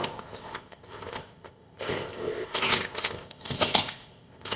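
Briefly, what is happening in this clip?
Diecast metal toy cars clicking and clacking against one another and rolling on a wooden tabletop, in an irregular run of small sharp clatters.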